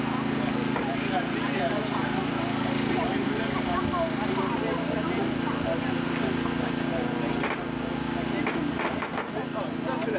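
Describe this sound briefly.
An engine running steadily at a low hum, under crowd chatter.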